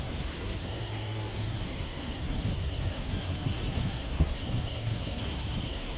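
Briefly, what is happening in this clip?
Bow River current rushing and rippling past a bridge pier and over shallow rapids: a steady hiss of flowing water with a low rumble underneath.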